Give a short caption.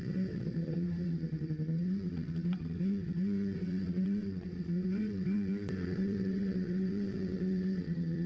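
Ski-Doo 600 RS snowmobile's two-stroke engine held at high revs under load while towing, its pitch wavering slightly as the sled skims over water and grass.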